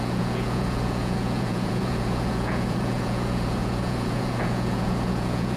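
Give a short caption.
Steady mechanical hum of running aquarium equipment.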